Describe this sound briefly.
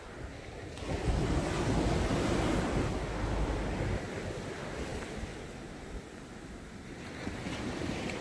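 Sea waves breaking and washing up a sandy beach.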